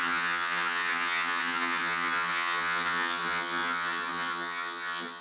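Applause from a chamber full of people, many hands clapping at once, easing off slightly near the end.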